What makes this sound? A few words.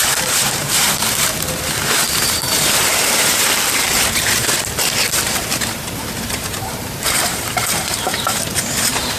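aluminium foil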